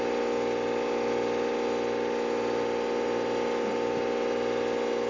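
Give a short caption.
Surface grinder running with a steady motor hum made of several tones.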